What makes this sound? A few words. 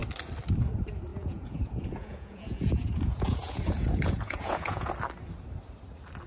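spray bottle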